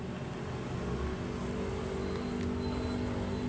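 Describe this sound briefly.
A motor vehicle engine running close by.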